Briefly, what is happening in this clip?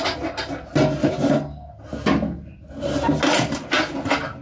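Toolbox being handled: irregular knocks and clattering in bunches.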